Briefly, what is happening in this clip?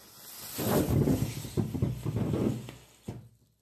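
Fully charged 18650 lithium-ion cell, shorted through damaged insulation, venting in thermal runaway. It starts with a sudden loud burst.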